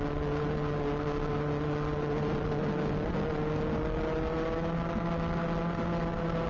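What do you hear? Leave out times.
Racing kart engine heard onboard at race pace.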